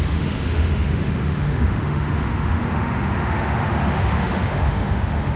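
Steady low rumble and hiss of outdoor background noise, swelling a little around the middle.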